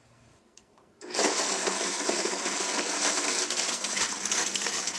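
Blendtec blender switching on about a second in and running at high speed, its blades grinding dried soybeans in hot water on the soup cycle to cook them into soy milk. It is a loud, steady, dense whir.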